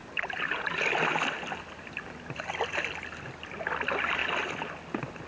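Canoe paddle strokes in calm water, a splash and trickle of water about every one and a half seconds, three strokes in all, with a few short sharp knocks between them.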